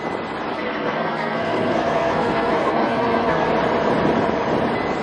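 Semi truck's diesel engine idling, heard from inside the cab as a steady noise, while the air system is still building pressure. The engine is believed to be a PACCAR motor.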